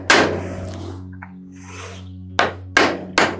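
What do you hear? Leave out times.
Hammer blows on a steel socket extension used as a punch, driving the rotor-and-gear assembly out of the back of an Eaton M90 supercharger's aluminium case.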